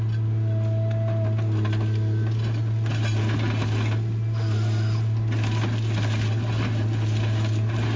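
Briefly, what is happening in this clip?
Tigercat 855C harvester's engine running steadily, heard from inside the cab. Over it.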